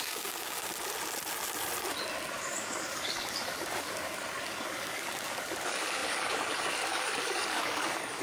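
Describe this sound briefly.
Steady running water, like a forest stream, with a few short bird chirps now and then.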